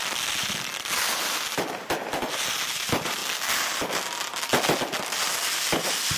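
Aerial fireworks going off in quick succession: sharp bangs every second or so over a continuous hiss of crackling stars.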